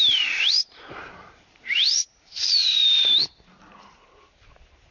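A man's loud whistling: three high, breathy whistles that swoop up and down in pitch, the last a longer falling one. This is a pigeon fancier whistling, along with flag-waving, to chase a flock of young pigeons back up and keep them flying instead of landing.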